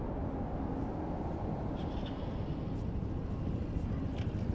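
Street traffic ambience: a steady low rumble of road vehicles passing, with a few faint clicks.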